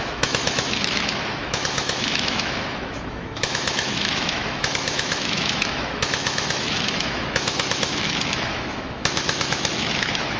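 Machine guns firing long bursts of automatic fire, about eight bursts in a row, each a second or so long and running straight into the next.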